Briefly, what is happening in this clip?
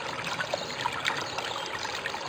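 A thin trickle of water falling off a rock ledge into a shallow pool: a steady splashing with many small droplet splashes.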